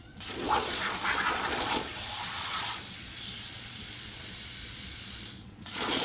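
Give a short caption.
Hypertherm plasma torch on a CNC plasma table cutting 16-gauge mild steel: a loud, steady hiss of the arc and cutting air.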